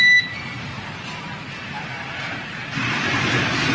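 A short high radio beep on the air-to-ground comm loop, right after a comm-check call, marking the end of the transmission. It is followed by faint hiss on the open channel that swells about three seconds in.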